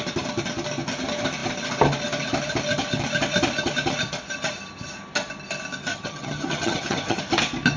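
Wire whisk beating eggs and buttermilk in a glass bowl: a fast, even run of clicks and scrapes against the glass, with a few louder knocks.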